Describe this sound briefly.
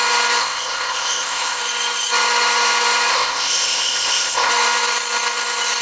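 Delta bandsaw running and cutting a wooden block, with a dust collector running alongside.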